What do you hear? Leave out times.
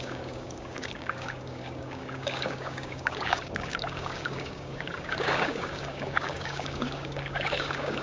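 Kayak paddle strokes.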